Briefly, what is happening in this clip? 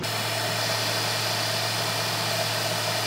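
A metal lathe running and cutting metal stock: a steady hiss from the cut over the machine's hum.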